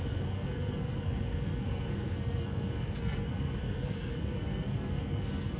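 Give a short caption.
Steady airliner cabin noise during the descent to land: the jet engines and rushing air make a constant low rumble with a few steady hums, heard from inside the cabin.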